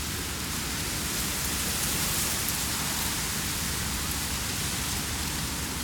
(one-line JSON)
{"title": "Spremberg, Germany - Reeds hissing in the wind", "date": "2012-08-24 13:57:00", "description": "A few plants grow in the debris around the mine edge. Here reeds in an almost dry pool blow in the wind. A vehicle grinds uphill half a kilometer away.", "latitude": "51.59", "longitude": "14.29", "altitude": "84", "timezone": "Europe/Berlin"}